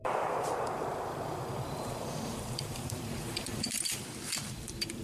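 Sharp metallic clicks from a 1911 pistol being handled, scattered through the clip with a quick cluster of them about three and a half seconds in and two more soon after.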